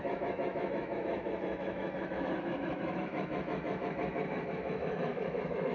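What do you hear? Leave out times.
Lionel Legacy O gauge PRR USRA 2-8-8-2 model steam locomotive running, its onboard sound system playing steam chuffing over the hum of its motor and wheels on three-rail track.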